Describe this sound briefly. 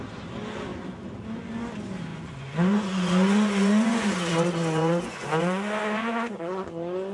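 Rally car engines on a gravel special stage, held at high revs and rising and falling in pitch through gear changes as the cars come through.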